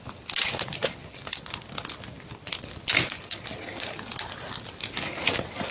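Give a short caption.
Log fire crackling as kindling burns along a large log laid for a nodya: a dense, irregular run of small snaps and ticks, with a few louder pops.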